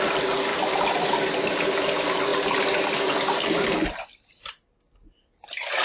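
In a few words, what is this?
faucet water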